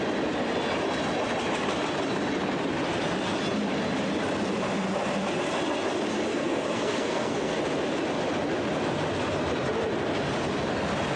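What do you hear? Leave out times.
Freight train cars (covered hoppers, tank cars, boxcars) rolling past close by: the steady, loud noise of steel wheels running on rail.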